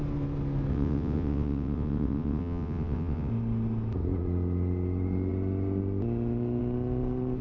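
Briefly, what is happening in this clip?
Honda Fireblade's inline-four engine accelerating through the gears with a loud exhaust note. The pitch climbs and drops suddenly at each upshift, several times.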